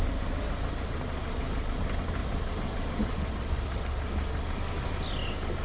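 2020 Subaru Outback driving slowly on a dirt trail: its engine and drivetrain give a steady low rumble. A short, high, falling chirp sounds near the end.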